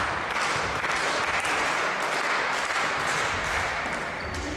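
A steady din of spectator noise in a sports hall, with sharp hits and thuds mixed in from the volleyball rally in play.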